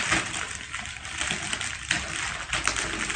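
Clear plastic packaging bag crinkling and rustling as it is handled, a continuous run of small crackles.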